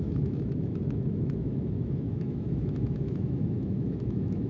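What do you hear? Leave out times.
Steady low rumble inside a jet airliner's cabin as it climbs after takeoff: engine and airflow noise at an even level.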